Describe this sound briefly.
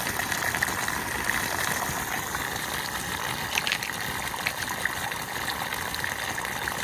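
Puddle water draining down a drain hole: a steady rush and gurgle of water swirling into the drain, with scattered small pops.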